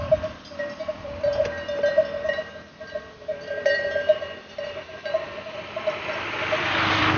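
Cow's neck bell clanking irregularly and without pause. From about five and a half seconds in, a motor vehicle passing on the road swells to its loudest near the end.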